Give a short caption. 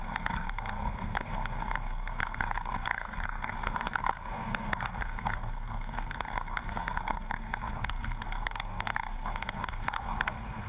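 Polaris RZR 800 side-by-side running steadily on a fast downhill run, heard from a camera on its hood. The engine and drivetrain make a constant drone under a dense clatter of small knocks from the rough track.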